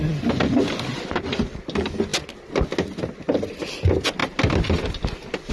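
Irregular knocks and clatter of hands and gear bumping against the wooden planks and hull of a small outrigger fishing boat as someone moves about in it, with a few louder knocks about four and a half seconds in.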